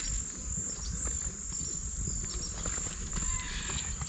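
Insects singing, a steady high-pitched drone, with a low rumble underneath.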